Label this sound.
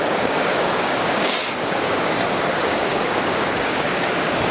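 waterfall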